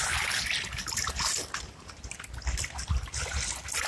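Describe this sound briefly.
Small sea waves washing and sloshing over stones at a rocky shoreline.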